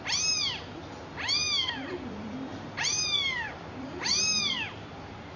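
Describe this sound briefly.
Kitten meowing over and over.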